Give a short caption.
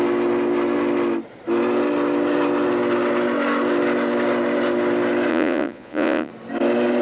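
Norfolk & Western 611's chime steam whistle, several tones sounding together, blown in long blasts with short ones between.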